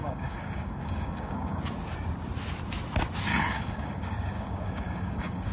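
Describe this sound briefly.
Strikes landing on a pair of handheld Everlast kick pads.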